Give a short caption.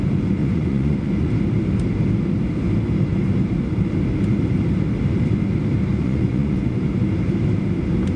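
Steady cabin noise inside a Boeing 737-800 on final approach, heard from a rear seat behind the wing: the drone of its CFM56-7B engines and the airflow.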